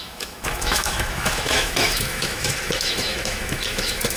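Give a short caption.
Outdoor ambience with faint bird chirps.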